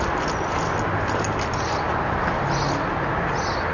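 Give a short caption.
Footsteps scuffing on pavement, with small clicks, over a steady background hum.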